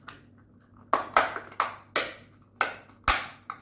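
Sharp plastic clicks and taps, about six in two and a half seconds, as a plastic mounting bracket is fitted onto the back of a SwitchBot solar panel and locks in place.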